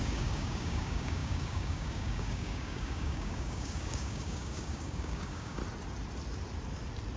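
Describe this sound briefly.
A car passing on a wet road.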